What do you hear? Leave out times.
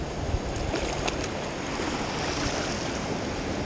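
Ocean surf washing onto the beach, a steady rushing noise.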